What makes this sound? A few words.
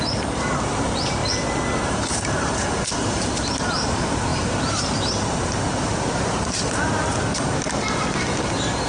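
bird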